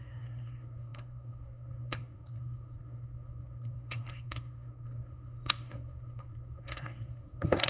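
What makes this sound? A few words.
ratchet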